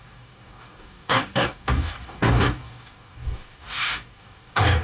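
Kitchen clatter: a string of about seven knocks and clunks as containers and utensils are picked up and put down on the counter and stove, the loudest about two and a half seconds in, with a short scraping rustle near four seconds.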